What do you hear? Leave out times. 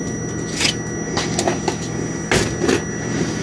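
A few light clicks and taps as a round plastic tub and its lid are handled.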